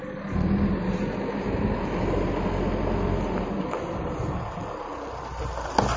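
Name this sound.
backhoe loader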